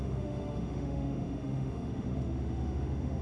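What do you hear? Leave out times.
Passenger train running, heard from inside the carriage: a steady low rumble with a whine of several tones.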